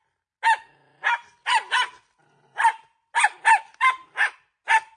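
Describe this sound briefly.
A frightened black-and-tan dog barks over and over in quick runs of several sharp barks, with low growls in the short pauses. This is defensive, fear-driven barking from a wary dog that is all bluster.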